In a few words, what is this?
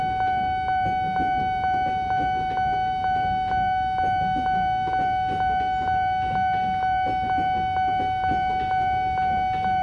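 crossing bell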